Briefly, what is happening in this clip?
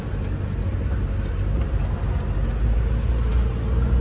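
Interior noise of a Holden HQ Kingswood under way: a deep, steady engine and road rumble that swells louder in a couple of stretches.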